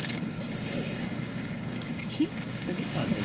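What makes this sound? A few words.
outboard motor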